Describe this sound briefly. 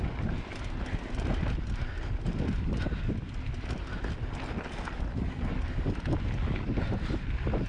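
Wind rushing over the microphone of a riding cyclist, with frequent knocks and rattles from the bicycle running over rough trail ground.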